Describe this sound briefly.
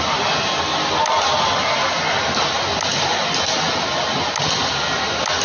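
Computer mouse clicking: about eight short, sharp clicks at irregular intervals, a few in quick pairs, over faint room hiss.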